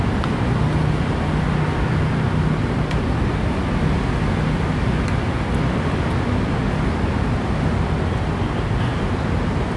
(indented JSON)
{
  "title": "Hean Park, Da’an Dist., Taipei City - Raindrop",
  "date": "2015-07-30 16:31:00",
  "description": "In the woods, Raindrop, After the thunderstorm, Bird calls, Traffic Sound\nZoom H2n MS+XY",
  "latitude": "25.03",
  "longitude": "121.54",
  "altitude": "17",
  "timezone": "Asia/Taipei"
}